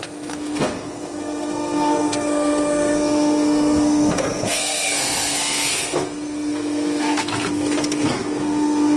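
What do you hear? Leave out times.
A firewood processor (saw-splitter) runs with a steady hum from its hydraulics.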